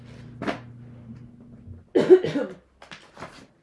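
A woman coughs sharply about two seconds in, followed by a few fainter breathy sounds.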